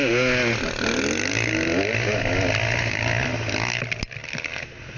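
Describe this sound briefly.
Dirt-bike engine heard from the on-board camera, revving up and dropping back as it is ridden, with wind rushing on the microphone.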